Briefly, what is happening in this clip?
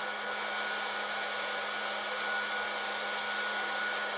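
West Bend Poppery hot-air popcorn popper's blower running steadily as it roasts coffee beans, a constant rush of air with a steady high whine and a low hum.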